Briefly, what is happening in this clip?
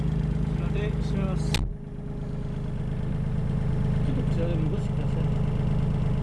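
Komatsu WA20-2E wheel loader's 1,200 cc three-cylinder diesel (3D78AE) idling steadily, heard from inside the cab.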